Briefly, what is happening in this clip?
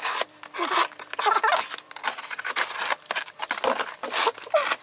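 Plastic shrink-wrap on a cardboard box being slit with a hand-held blade and pulled off: irregular scratching, rustling and tearing.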